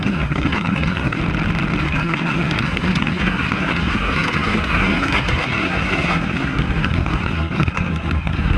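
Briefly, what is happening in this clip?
Racing kart engine heard from a camera mounted on the kart, running hard at high revs with its pitch wavering as the throttle comes on and off through the corners, under a steady rush of wind on the microphone.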